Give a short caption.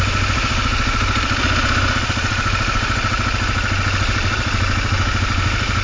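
Kawasaki KLR650's single-cylinder four-stroke engine running steadily while the bike rides along a gravel trail, heard from a helmet-mounted camera.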